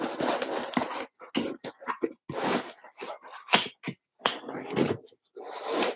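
Cardboard box being handled as its contents are pushed back in and the lid pressed shut over a tight fit: a run of irregular scrapes, rustles and a few sharp clicks.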